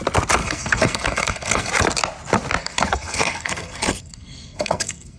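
Crinkling and clicking of clear plastic packaging being handled and opened, with a reel handle drawn out of it. Quick crackles come thick for about three seconds, then a few scattered ones, and stop about five seconds in.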